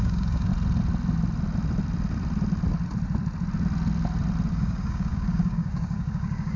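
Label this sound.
motorcycle engine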